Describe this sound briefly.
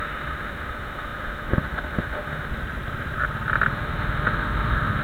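Steady low rumble of street noise, heard through a small action camera's built-in microphone.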